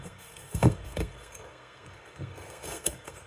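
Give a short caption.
A cardboard shipping box being cut open with a hobby knife and unpacked: scattered knocks, scrapes and clicks of the knife and box.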